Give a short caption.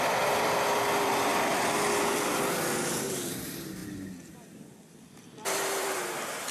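Nissan Patrol 4x4 engine running as the SUV drives through snow towards and past, growing steadily louder.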